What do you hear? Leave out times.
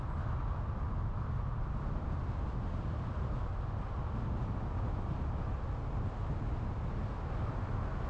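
Steady road noise of a car driving at a constant speed: a low rumble of tyres and wind that stays even throughout.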